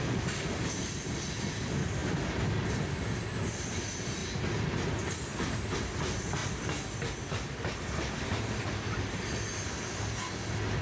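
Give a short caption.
CSX freight train of hopper cars rolling past at speed: a steady rumble of steel wheels on rail.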